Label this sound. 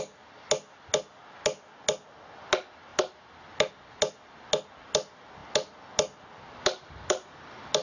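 hammer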